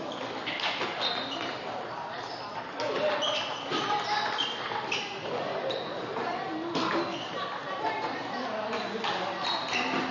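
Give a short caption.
Table tennis ball being struck and bouncing on the table, heard as scattered sharp clicks, with people talking in the hall.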